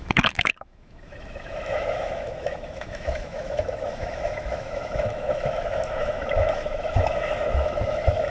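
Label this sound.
pool water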